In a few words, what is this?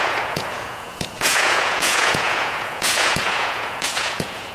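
firework cake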